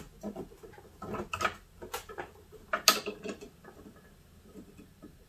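Light plastic clicks and rattles of wire clips being worked loose from the pump inside a plastic equipment housing, with the sharpest click about two and a half seconds in.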